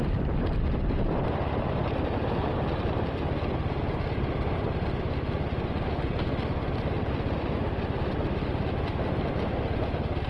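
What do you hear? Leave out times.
Motorcycle engine running steadily while riding along a road, with wind rushing over the microphone.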